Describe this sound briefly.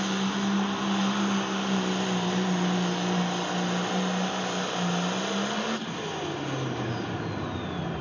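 A John Deere Pro Stock pulling tractor's turbocharged diesel engine at full throttle, dragging the weight sled.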